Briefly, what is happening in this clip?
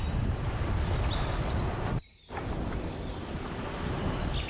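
Small birds chirping in short, repeated phrases over a steady rushing background of wind and surf with a heavy low rumble.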